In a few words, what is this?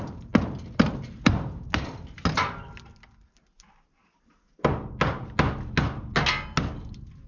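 hammer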